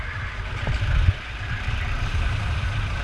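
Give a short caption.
Go-kart engine running at racing speed, heard from onboard the kart, over a steady low rumble.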